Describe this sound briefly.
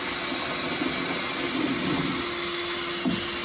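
Electric drill fitted with a whisk, running steadily to mix calf milk replacer powder into hot water in a plastic basin: an even motor whine with the churning of the mix.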